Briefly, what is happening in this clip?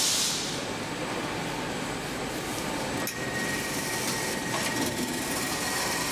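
Metro station din with rail noise.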